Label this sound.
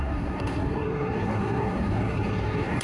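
air compressor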